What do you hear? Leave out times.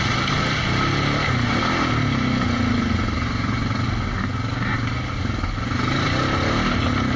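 ATV engine running as the quad is ridden along a rough dirt trail.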